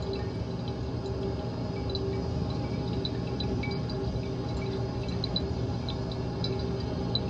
Soundscapes > Other
Still hum shine drops 01/29/2023
Still hum shine drops